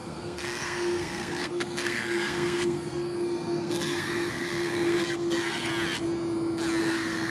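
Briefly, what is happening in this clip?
Electric rotary nail grinder filing a dog's toenails in repeated short passes.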